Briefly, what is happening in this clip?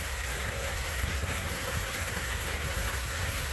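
Steady rush of a tall waterfall in heavy monsoon flow, water falling from about 70 metres.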